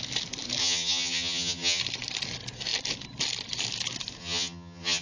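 Thin clear plastic wrap crinkling in irregular rustles as it is pulled off a small statue part by hand.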